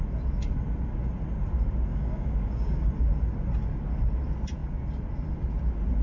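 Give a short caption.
Cabin noise of a Boeing 737-800 taxiing: the steady low rumble of the jet engines at taxi power and the wheels rolling, with faint rattles and clicks from the cabin.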